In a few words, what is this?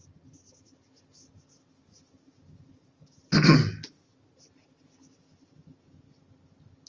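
throat clearing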